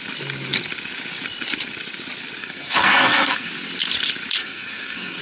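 Game-drive vehicle's engine: a faint low hum, then a short loud burst of engine noise about two and a half seconds in, with a few sharp clicks around it.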